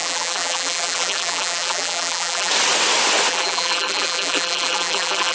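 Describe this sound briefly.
Mountain stream rushing steadily.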